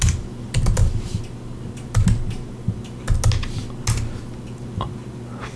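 Typing on a computer keyboard: a scattering of separate key clicks at an uneven pace, with short pauses between them.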